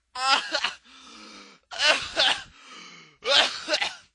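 A man making three loud gagging, retching noises of disgust, about a second and a half apart.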